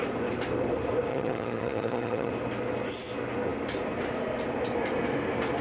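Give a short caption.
Seibu 2000 series electric train heard from inside the car: steady running noise and motor whine with a few clacks from the rails.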